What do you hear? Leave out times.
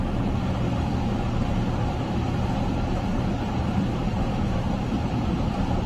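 Steady low rumble of distant road traffic on snowy roads.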